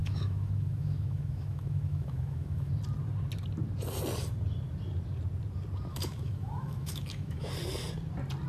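Baby macaque chewing and biting into small round fruit, with small clicks of eating and two short, louder noisy bursts about four and eight seconds in, over a steady low hum.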